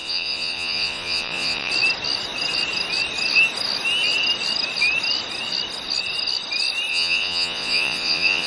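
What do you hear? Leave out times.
Several crickets chirping together on a summer night: a steady high trill, rapid even chirps just above it, and a slightly lower, irregular chirping, all continuous.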